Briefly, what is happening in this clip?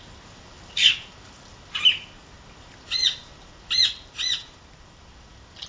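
Epaulet oriole giving short, clipped call notes that rise and fall, about a dozen spread irregularly, some in quick pairs.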